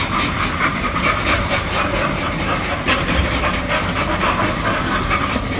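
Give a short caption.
Adult pit bull panting in quick, even breaths.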